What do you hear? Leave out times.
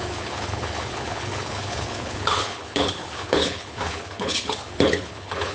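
Metal ladle clattering and scraping against a steel wok in quick repeated strokes as fish pieces in oyster sauce are stir-fried.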